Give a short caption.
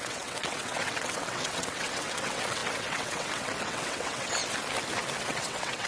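Hail mixed with heavy rain pelting hard terracotta floor tiles: a dense, steady patter of countless small stone impacts and splashes.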